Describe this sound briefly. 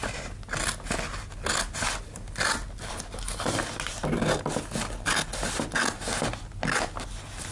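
Scissors cutting through wrapping paper in an irregular run of short snips, some much louder than others.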